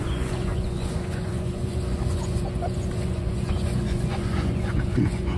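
Golden retriever puppies play-fighting, with faint whimpers and small yips and one louder short cry about four and a half seconds in.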